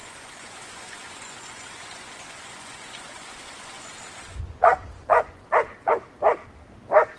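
Steady rushing of a stream, then, about four and a half seconds in, a dog yaps six times in quick succession.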